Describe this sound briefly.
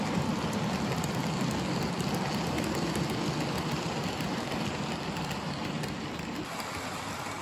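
Model railway tank wagons rolling past on the track: a steady rumble and rattle of small wheels.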